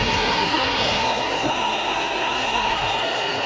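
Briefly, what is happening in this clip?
Small handheld vacuum cleaner switched on.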